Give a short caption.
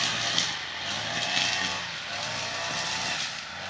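Petrol brush cutter engine running and cutting grass, its speed rising and falling repeatedly.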